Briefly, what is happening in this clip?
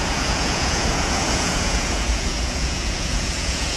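Wind buffeting the microphone: a steady rushing noise with a heavy, fluttering low rumble.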